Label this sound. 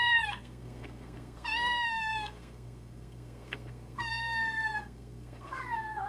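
kitten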